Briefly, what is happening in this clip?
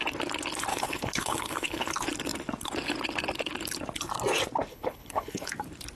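Close-miked ASMR eating of chili cheese fries: wet, sticky chewing and mouth smacks with soft crunches, sped up to double speed.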